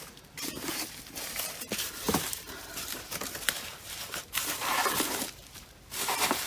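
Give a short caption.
Bubble wrap and plastic wrapping crinkling and rustling in irregular bursts as hands rummage through a plastic crate of wrapped mugs.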